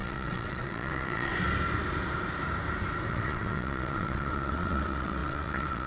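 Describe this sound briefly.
Motor scooter running at a steady cruise, with a steady high whine and uneven low wind buffeting on the microphone.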